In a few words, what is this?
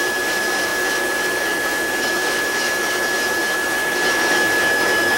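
ship machinery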